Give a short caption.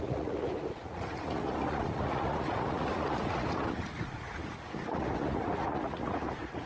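Wind buffeting the microphone in uneven gusts, over the wash of sea water against the pier.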